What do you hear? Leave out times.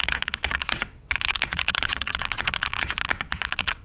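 Continuous typing on a Gentleman65 custom mechanical keyboard with an acrylic plate, lubed Gateron Red Ink V2 linear switches and GMK Cherry-profile ABS keycaps.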